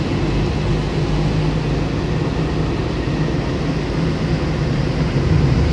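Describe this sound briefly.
Steady road noise heard inside a moving car.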